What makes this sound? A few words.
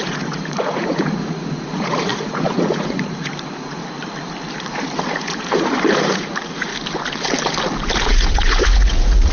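water splashing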